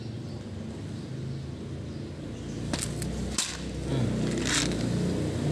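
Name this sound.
vehicle engine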